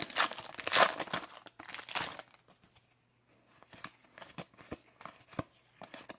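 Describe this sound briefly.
Foil wrapper of a Topps trading-card pack being torn open and crinkled.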